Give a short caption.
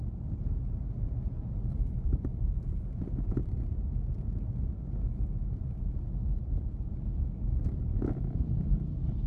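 Steady low rumble of a car's engine and tyres on the road, heard from inside the moving vehicle.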